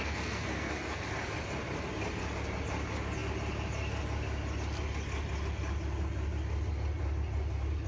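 Mercedes-Benz 1620 truck's six-cylinder diesel engine running steadily at idle, with the tipper body raised for unloading.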